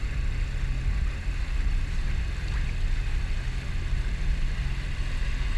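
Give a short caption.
Low, steady drone of a boat's engine running, with a faint wash of water noise.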